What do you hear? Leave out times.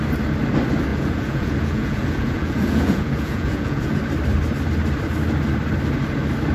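Steady low mechanical hum throughout.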